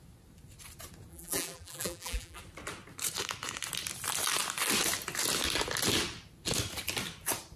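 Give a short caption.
Slime being pulled, stretched and squeezed by hand, giving a run of sticky crackles and peeling, tearing sounds.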